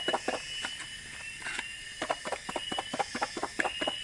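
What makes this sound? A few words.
pot scrubbing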